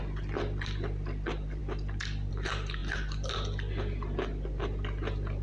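Close-miked chewing and biting of food, with irregular short mouth clicks a few times a second, over a steady low hum.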